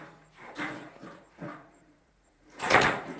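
A man's short wordless vocal noises, then a loud bang about three seconds in and another knock at the end.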